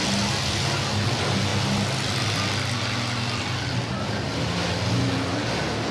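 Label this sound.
car engine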